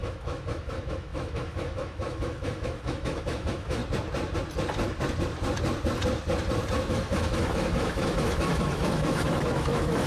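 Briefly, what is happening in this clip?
Replica Civil War-era 4-4-0 steam locomotive working hard on approach.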